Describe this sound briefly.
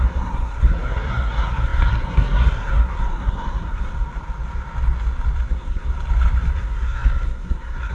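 Wind buffeting a body-worn camera's microphone as a skier runs downhill, a steady low rumble, with the hiss and scrape of skis over packed snow.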